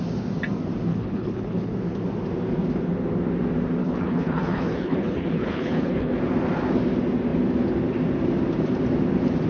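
Road and tyre noise inside the cabin of a Tesla electric car driving along, a steady hum that grows slightly louder as it picks up speed; an oncoming car passes about five and a half seconds in.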